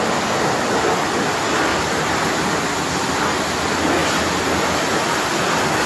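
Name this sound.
pressure washer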